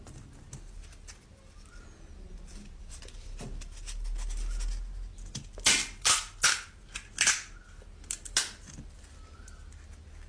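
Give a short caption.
Close-miked eating-prep sounds: a metal spoon clinking and scraping in a glass bowl of chutney, with crisp puri shells being handled. Later comes a quick run of about five sharp cracks as the fried puri shells are broken open with the fingers.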